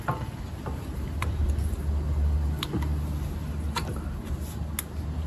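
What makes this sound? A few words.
brake caliper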